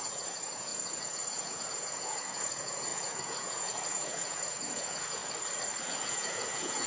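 Steady, high-pitched chorus of insects buzzing in the trees, with a faint fast pulsing under the main drone.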